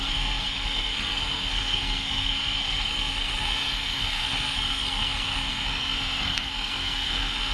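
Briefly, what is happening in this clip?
Dual-sport motorcycle riding along at a steady speed, its single-cylinder engine running under a constant rush of wind on the microphone.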